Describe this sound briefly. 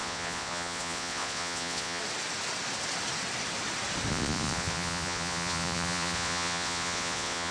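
Steady heavy rain falling in a rainstorm.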